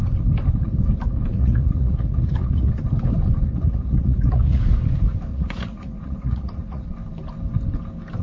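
Wind rumbling on the microphone on an open boat, easing off about five seconds in, with light clicks and knocks and a faint steady hum underneath.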